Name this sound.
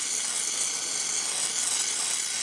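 gas torch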